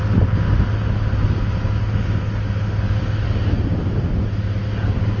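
Wind blowing across the microphone during a tornado: a steady low rumble with a hiss above it.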